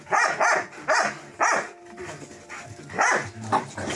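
Bouvier des Flandres dogs barking in play-fighting, about seven loud, short barks in two bunches: four in the first two seconds, then three more from about three seconds in.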